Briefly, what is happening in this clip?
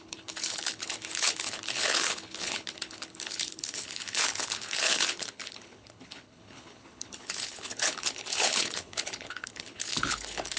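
Plastic wrapping on boxes of trading cards being crinkled and torn open by hand: irregular crackling and ripping in clusters.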